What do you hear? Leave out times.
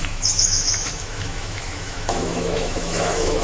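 Wooden spatula stirring thick curry in a clay pot, with a low steady hum underneath.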